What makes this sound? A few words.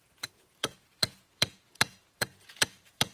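machete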